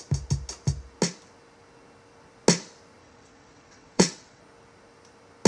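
Drum-machine beat played back from Maschine: a quick kick-drum and hi-hat pattern for about the first second, then a single sharp drum hit, three times, about a second and a half apart.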